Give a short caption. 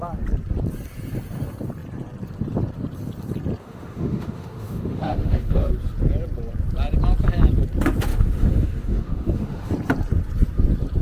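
Wind noise on the microphone over water slapping against a small boat's hull, with brief faint voices now and then.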